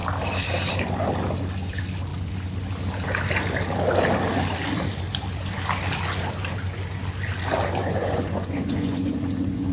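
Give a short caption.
Water splashing and trickling at the rocky shoreline as a hooked trevally is reeled to the surface and lifted out.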